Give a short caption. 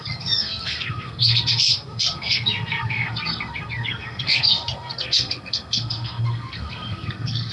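Chickens pecking scattered feed grains off a concrete floor: quick runs of beak taps, with soft chirps and clucks between them.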